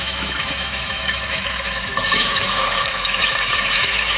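Raw boneless chicken cubes sizzling as they are dropped into hot oil in an aluminium pressure cooker. The sizzle grows louder about two seconds in as more pieces go in.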